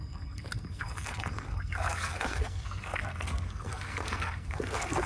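Shallow water in a flooded rice paddy sloshing and trickling as hands and feet move and grope through it, with many small irregular splashes that get busier about one and a half seconds in.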